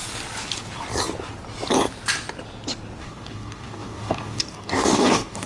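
Close-up eating sounds: slurping and sucking soft, gooey white food off a spoon, with chewing in between. There is a sharp loud slurp about one and a half seconds in and a longer, louder one near the end.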